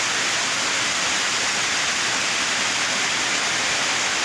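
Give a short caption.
Steady hiss of heavy rain falling over buildings and trees.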